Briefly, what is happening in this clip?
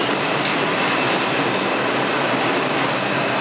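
New York City Subway R142 train pulling into the station and slowing to a stop.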